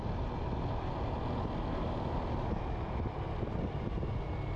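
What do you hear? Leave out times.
Motorbike engine running under wind noise on the microphone while riding.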